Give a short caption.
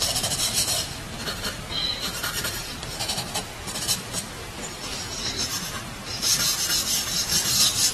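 Charcoal stick drawn across drawing paper in a series of short strokes, a faint, dry scratching hiss that comes and goes.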